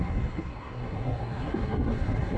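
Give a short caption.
SBF Visa Break Dance flat ride running at speed, heard from aboard a spinning car: a steady low rumble from the turning platform and car, with scattered rattles and clunks.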